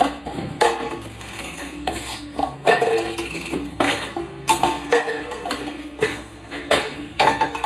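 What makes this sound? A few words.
plastic cup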